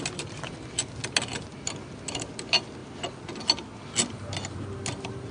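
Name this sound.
C-clamp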